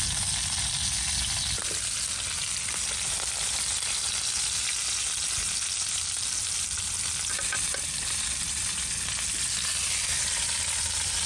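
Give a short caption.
Lamb chops sizzling and frying in a pan, a steady loud hiss.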